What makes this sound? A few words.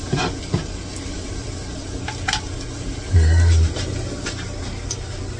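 room tone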